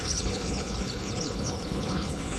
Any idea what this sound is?
Sound effects > Animals
Crow & Morning birds
A crow, very close to me and early morning birds singing. A magpie at the end, quite far. * Field recording.
early, bird, raven, echo, nature